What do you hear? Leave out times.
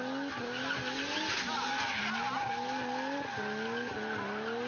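Drift car doing donuts on full lock.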